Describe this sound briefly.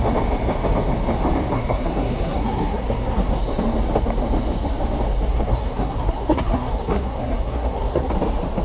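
Nilgiri Mountain Railway train running along its metre-gauge track: a steady rumble with the wheels clacking over the rail joints.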